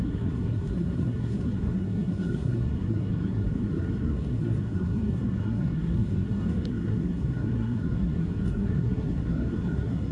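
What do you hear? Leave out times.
Steady cabin noise of an Airbus A220-300 climbing after takeoff, heard from a rear window seat: its Pratt & Whitney PW1500G geared turbofans make a dense low rumble with a thin steady whine above it.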